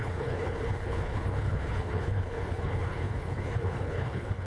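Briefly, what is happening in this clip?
Amtrak Illinois Zephyr passenger car running along the track, heard from inside the car: a steady low rumble with a steady hum above it.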